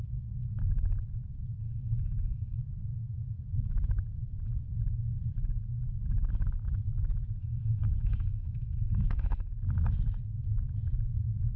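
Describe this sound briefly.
Inside a car while driving: a steady low rumble of engine and road noise, with a few brief knocks and clicks along the way.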